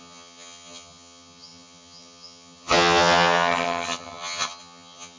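A single loud rifle shot about two and a half seconds in, its report ringing on and fading over about a second; the shot is fired at a chital stag. A few sharp clicks follow.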